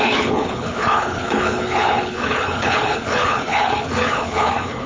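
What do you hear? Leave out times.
Flat spatula scraping and stirring thick, reduced milk around a nonstick frying pan in repeated strokes, as the milk cooks down to kheer on a low flame.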